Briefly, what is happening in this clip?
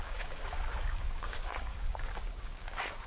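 Water splashing and sloshing at the edge of a lake shore, in short irregular bursts, with scattered sharp clicks.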